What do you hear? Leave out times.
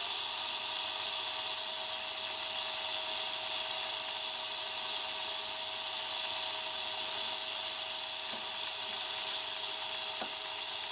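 EMCO metal lathe switched on and running steadily, its spindle spinning a drill bit held in the chuck, with a steady whine over the motor and gear noise, at work drilling small spacers.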